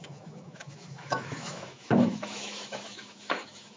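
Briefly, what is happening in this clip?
Wooden pieces being set in place on a homemade wooden drill-press stand, with several sharp knocks.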